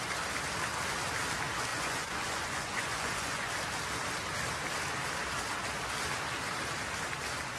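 Concert audience applauding, a steady, even clapping that does not let up.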